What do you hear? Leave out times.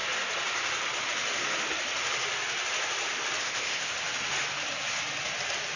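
KATO N-gauge model trains running past on the layout track: a steady hiss with rapid wheel clicking over the rail joints.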